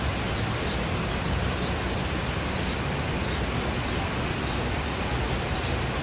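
Steady rushing of fast-flowing floodwater over a road, an even noise with no break.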